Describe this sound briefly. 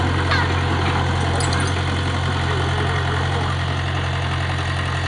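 Komatsu compact crawler excavator's diesel engine running at a steady, low hum while the machine tracks slowly forward, with a few faint squeaks and ticks over it.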